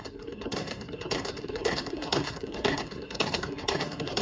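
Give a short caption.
Hand-cranked 1910 Singer 28K vibrating-shuttle sewing machine, freshly cleaned and oiled, sewing. A few separate clicks come first.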